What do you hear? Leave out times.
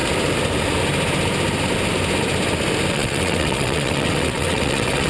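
Go-kart engines running steadily at low speed in the pit lane, heard from the onboard camera as a loud, even drone.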